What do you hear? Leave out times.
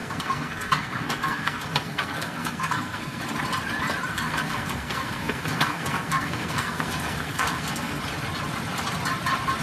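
Hailstones pattering down, with a continual hiss and many irregular sharp ticks of stones striking glass and hard ground, heard from behind a window.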